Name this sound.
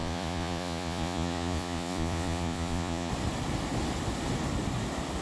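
weir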